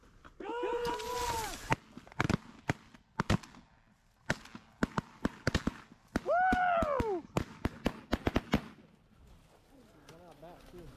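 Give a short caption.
Sandhill cranes calling.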